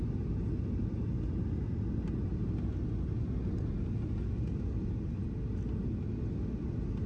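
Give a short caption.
Cabin noise of a Boeing 737-800 on final approach: a steady, loud low rumble of airflow and engines heard from a window seat over the wing.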